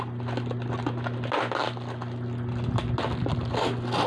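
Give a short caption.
Cardboard box and plastic bubble wrap being handled and pulled open: crinkling and crackling.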